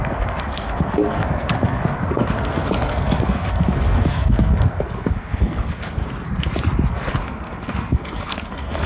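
Hoofbeats of a pony cantering on a soft dirt arena: a run of dull, irregular thuds, loudest about halfway through as it passes close.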